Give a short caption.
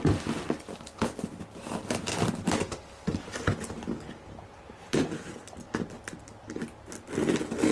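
Utility knife slitting packing tape and cardboard along the edge of a shipping box.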